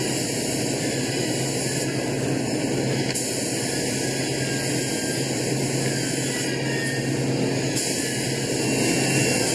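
Compressed-air spray gun hissing as lacquer is sprayed onto skateboard decks in a spray booth, over a steady rush of air and a low hum. The high hiss gets louder and softer several times.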